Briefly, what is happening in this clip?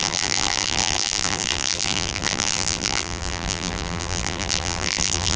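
Shiny foil wrapper of a Panini Revolution basketball card pack being torn open and crinkled.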